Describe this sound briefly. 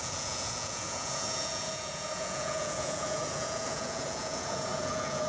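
Small model jet turbine in a scale RC F-5 Tiger running steadily at low power as the model taxis, a constant high-pitched whine with a slight waver in pitch.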